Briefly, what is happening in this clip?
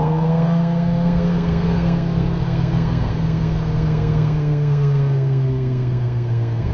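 Suzuki GSX-R sportbike engine running under the rider.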